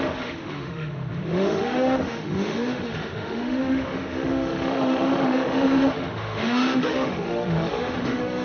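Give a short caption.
Car engine revving hard in repeated rises and falls as the car drifts and spins on wet pavement.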